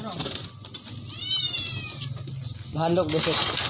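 Young dog whining once: a high cry that arches and then falls in pitch, about one and a half seconds in.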